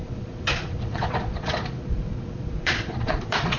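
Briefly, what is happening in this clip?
Handling of the RC truck's box and packaging.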